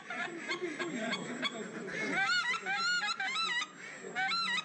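Goose call blown in quick groups of short honks, each note rising and falling in pitch, starting about two seconds in.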